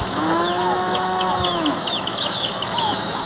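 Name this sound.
cow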